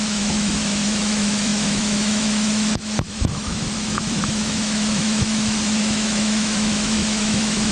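Steady rushing noise with a constant low hum, broken by two brief knocks about two and a half seconds in.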